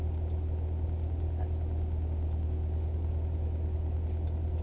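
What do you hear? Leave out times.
2015 Corvette Stingray Z51's 6.2-litre V8 idling, heard inside the cabin as a steady low rumble with a faint steady hum above it.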